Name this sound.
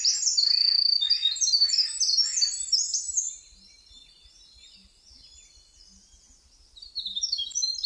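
bird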